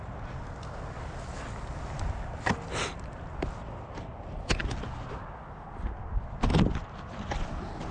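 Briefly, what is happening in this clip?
Scattered knocks and rustles from a handheld camera being moved about, with footsteps on grass, over a steady low outdoor background.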